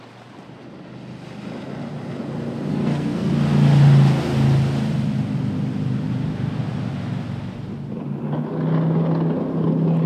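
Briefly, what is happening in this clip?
Jet boat engine running at speed, with water rushing under the hull.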